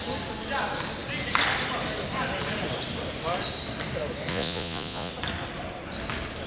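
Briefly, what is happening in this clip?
Sounds of a live basketball game in a large gym: the ball bouncing on the hardwood floor and sharp knocks of play, with players' voices calling out, echoing in the hall.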